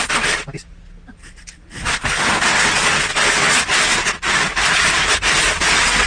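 Loose Lego bricks clattering and rattling as hands rake through plastic storage tubs full of them: a dense run of small plastic clicks that eases off about half a second in and picks up again around two seconds in.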